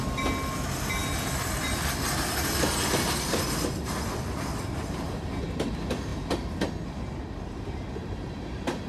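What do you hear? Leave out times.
Norfolk Southern local freight train of boxcars and covered hoppers rolling past close by: a steady rumble and clatter of wheels on the rails.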